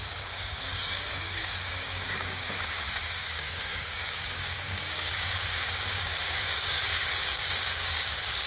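Strips of meat sizzling on a flat stone slab heated over a wood fire: a steady frying hiss of fat and juices on the hot rock. One sharp click about three seconds in.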